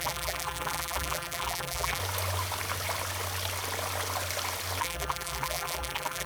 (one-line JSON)
{"title": "池南路5段, Shoufeng Township - In the next breeding pond", "date": "2014-08-28 11:24:00", "description": "In the next breeding pond, Traffic Sound, Hot weather\nZoom H2n MS+XY", "latitude": "23.90", "longitude": "121.51", "altitude": "108", "timezone": "Asia/Taipei"}